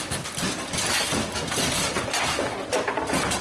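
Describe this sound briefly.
Table football being played: the ball clacking against the wooden figures and the table walls and the rods knocking, in quick irregular strikes. Under it is a steady clatter from other tables in play in the hall.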